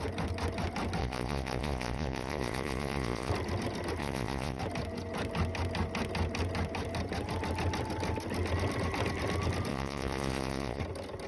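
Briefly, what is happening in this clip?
Computerized embroidery machine stitching through felt in its hoop: a fast, even needle chatter with a motor whine that steps and glides up and down in pitch.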